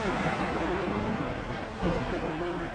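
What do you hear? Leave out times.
Sea waves washing over a stony beach.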